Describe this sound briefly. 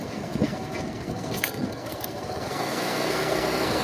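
Motorcycle engine running on the move, its pitch rising and falling with the throttle.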